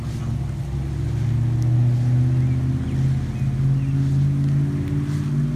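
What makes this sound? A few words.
engine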